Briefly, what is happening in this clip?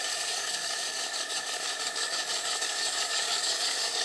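IPG LightWELD XR handheld fiber laser welder running a bead on 11-gauge mild steel at 1,000 W: a steady sizzling hiss with fine crackle, over a constant high whine from the machine.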